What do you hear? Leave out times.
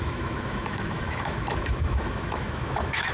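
Clear plastic takeaway food containers and lids being handled, giving scattered clicks and crinkly taps.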